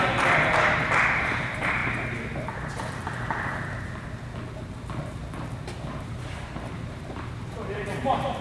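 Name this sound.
tennis ball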